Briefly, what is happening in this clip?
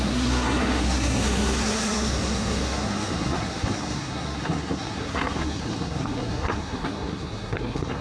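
Wind noise and road rumble from a bicycle-mounted camera while riding, with scattered sharp clicks and rattles.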